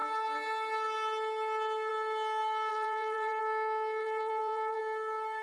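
A shofar, a ram's horn, sounding one long, steady blast.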